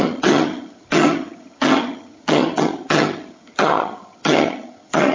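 Hand drum struck with the hands in a loud, simple repeating rhythm meant to sound strong: three quick strikes followed by two slower ones, played twice over.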